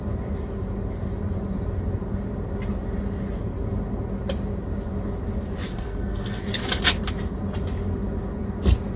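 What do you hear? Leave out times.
Steady low hum inside a semi-truck cab.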